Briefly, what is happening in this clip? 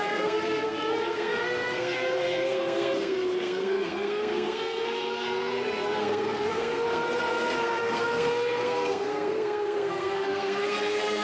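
A field of 600cc micro sprint cars racing, several high-revving motorcycle engines overlapping, their pitch rising and falling again and again as the cars go around the track.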